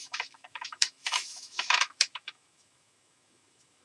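A quick, irregular run of sharp clicks and short scratchy rustles for about two and a half seconds, then it stops.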